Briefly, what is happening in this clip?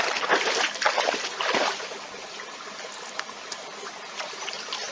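Legs wading through a shallow stream, water splashing and sloshing in repeated bursts over the steady trickle of running water.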